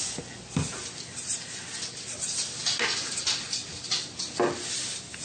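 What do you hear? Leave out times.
Pie dough being rolled out with a wooden rolling pin on a counter.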